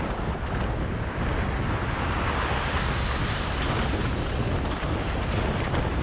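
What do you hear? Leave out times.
Strong wind buffeting the microphone: a loud, steady rumbling roar with brief surges.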